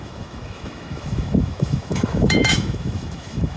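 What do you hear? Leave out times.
Horses trotting across a grass paddock, their hoofbeats coming in a quick irregular run of thuds.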